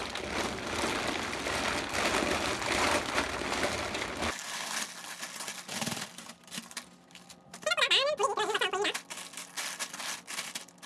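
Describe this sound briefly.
A plastic mailer bag crinkling steadily as it is opened and handled.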